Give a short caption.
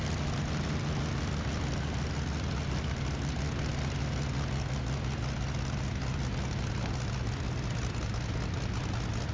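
Rolls-Royce Griffon 58 36.7-litre V12 aero engine running steadily on a test stand, driving its propeller.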